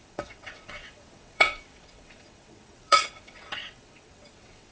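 A utensil clinking against a glass mixing bowl while chicken salad is stirred: four sharp clinks with a short ring, the loudest two in the middle.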